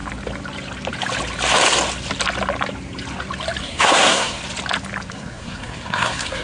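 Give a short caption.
Muddy water being bailed out of a shallow pool with a plastic bucket.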